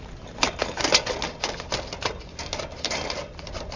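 A sewer inspection camera being pushed along a drain line, its push cable and camera head making irregular clicks and rattles, loudest about a second in.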